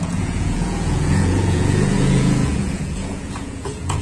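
A low engine rumble, like a passing motor vehicle, that swells to its loudest around the middle and then eases off.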